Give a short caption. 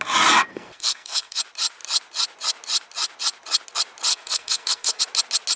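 Hand file rasping across a steel key bit clamped in a bench vise.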